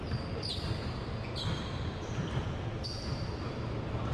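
Basketball pickup game on a hardwood court: the ball dribbling and players' feet thudding, echoing in a large gym. High-pitched sneaker squeaks come in sharply several times, about a second apart.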